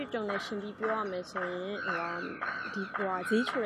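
Only speech: a young woman talking steadily in Burmese.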